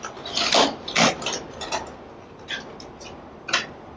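Dried, silver-painted monstera leaves and stiff New Zealand flax leaves being handled as the flax is pushed through the holes in the monstera. They make a few short, dry crackles and clicks, the loudest about a second in and another near the end.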